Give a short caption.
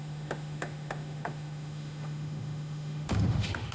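Table tennis ball clicking: a few single bounces.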